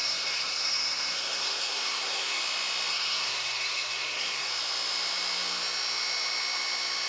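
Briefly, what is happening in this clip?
Griot's Garage G21 dual-action polisher switched on and running steadily at about speed 4 to 5, working correcting cream on a correcting pad over car paint. It makes an even motor whine with a low hum.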